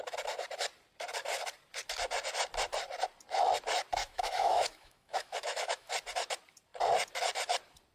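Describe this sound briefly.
Pencil scratching quickly across paper in fast drawing strokes.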